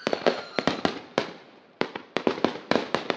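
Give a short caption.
Aerial fireworks going off in a dense, rapid barrage of bangs and crackling.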